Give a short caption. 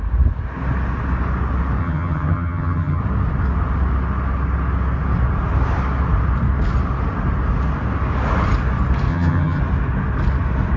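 Cabin sound of a Vauxhall Zafira GSi driving: the engine note rises under acceleration and drops at a gear change, over a steady road hum.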